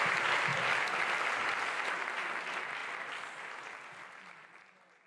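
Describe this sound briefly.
Large audience applauding.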